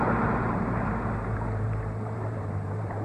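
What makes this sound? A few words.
engine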